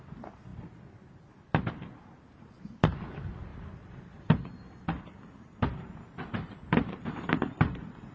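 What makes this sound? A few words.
fireworks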